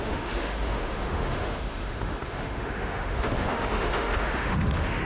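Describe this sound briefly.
Steady rushing noise of wind on the microphone, with light rustling and a few faint clicks.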